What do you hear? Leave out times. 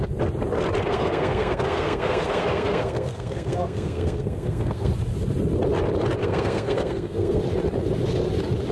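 Strong wind buffeting the microphone.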